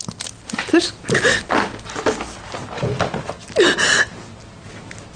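A distressed woman's short, breathy vocal sounds: a few gasps and whimpering murmurs, the last and loudest about four seconds in.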